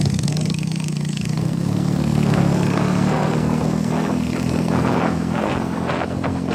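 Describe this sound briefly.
A motor vehicle's engine running steadily, its pitch dipping and rising a little as the speed changes, with a rushing noise over it.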